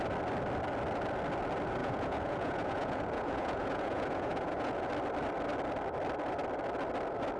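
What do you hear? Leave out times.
Motorcycle under way: the engine runs steadily under a constant rush of wind and road noise.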